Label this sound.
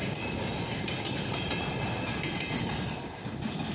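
freight train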